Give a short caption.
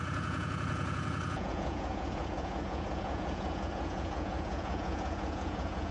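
Road roller's engine running steadily with an even chugging pulse. Its tone shifts abruptly a few times.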